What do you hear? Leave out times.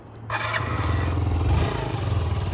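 Two clicks from the ignition key being turned.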